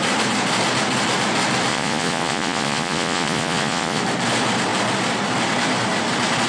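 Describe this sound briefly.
A large corps of marching drummers beating big drums with sticks together, in a dense, steady, fast rolling rhythm.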